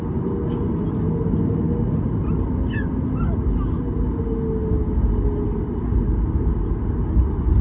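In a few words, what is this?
airliner cabin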